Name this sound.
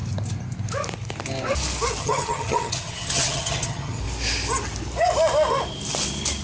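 dog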